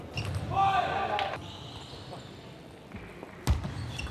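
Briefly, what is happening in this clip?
Table tennis rallies: the ball clicking sharply off the bats and the table, in short irregular runs. Between strokes, short pitched squeaks that rise and fall, the players' shoes skidding on the court floor.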